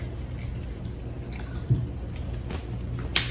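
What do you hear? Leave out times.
A metal spoon clicking a few times against a ceramic bowl as chili is scooped and eaten.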